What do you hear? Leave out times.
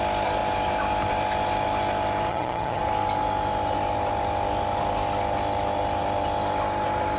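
Aquarium air pump humming steadily, driving an air stone, with a faint sound of water.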